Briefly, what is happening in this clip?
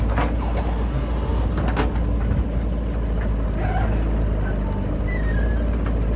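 JCB backhoe loader's diesel engine running steadily under load while the backhoe arm swings and digs into soil.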